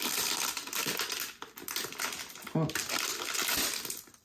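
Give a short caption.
Crinkling and rustling of a Sonny Angel blind-box foil wrapper as it is handled and torn open, with irregular crackles and one sharper crackle late on.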